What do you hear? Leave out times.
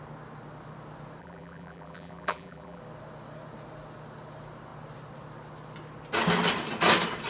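Kitchen handling sounds over a low steady hum: two light knocks.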